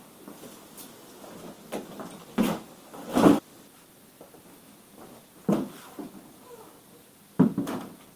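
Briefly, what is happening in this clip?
Handling noise from a welded metal firewood rack being unwrapped from its cloth cover and shifted into place: scattered knocks and thuds with some cloth rustling.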